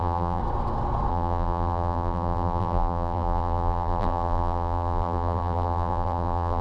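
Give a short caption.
Ural logging truck's YaMZ-238 V8 diesel running steadily while the truck drives, with the mechanical whine and clatter of its gearbox and drivetrain.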